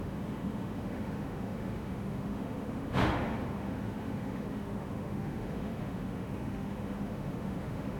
"Terrace at sunset in the time of COVID19, one year after" Soundscape
Chapter CLXII of Ascolto il tuo cuore, città. I listen to your heart, city
Wednesday, March 17th 202I. Fixed position on an internal terrace at San Salvario district Turin, 1 year and 1 week after first lockdown due to the epidemic of COVID19.
Start at 6:45 p.m. end at 7:13 p.m. duration of recording 27'45''